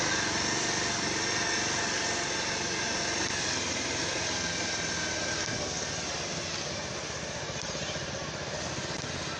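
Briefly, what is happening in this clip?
Steady engine and wind noise of a light vehicle driving along a road, heard from on board.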